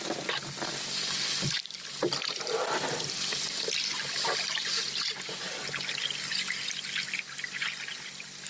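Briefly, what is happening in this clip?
Kayak paddle blades dipping and splashing in calm water, with water dripping and trickling off the blades.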